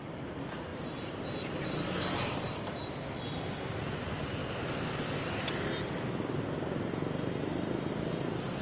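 Dense city traffic, mostly motor scooters and motorbikes, running past in a steady din of small engines and tyres. One vehicle passing close swells louder about one and a half seconds in.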